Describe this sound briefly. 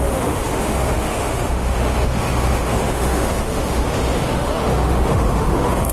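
Wind buffeting the microphone over the steady rush of waves surging against the jetty rocks, loud and unbroken.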